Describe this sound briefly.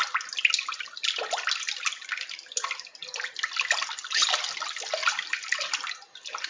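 A wooden spoon stirring a thin liquid soap mixture in a plastic basin: the liquid sloshes and swishes, with frequent small irregular clicks.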